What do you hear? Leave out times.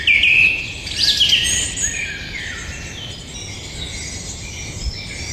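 Birds singing and chirping in repeated phrases of quick high notes, over a faint steady background hiss.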